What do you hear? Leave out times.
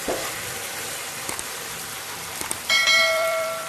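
Chopped tomatoes, green chillies and curry leaves sizzling in hot oil in a non-stick kadai, stirred with a metal spoon while the tomatoes fry down until soft.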